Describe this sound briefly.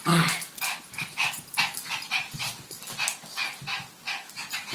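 Two small dogs, a Yorkshire Terrier and a King Charles Spaniel, play fighting: short growls and barks in quick succession.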